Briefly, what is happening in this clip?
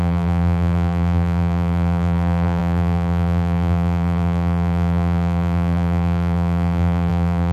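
Honda GB350's air-cooled single-cylinder engine and exhaust running steadily as the motorcycle is ridden along the road, with a low, even note.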